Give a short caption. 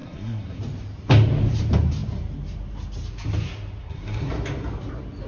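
Clunks and knocks of luggage being moved over a steady low hum.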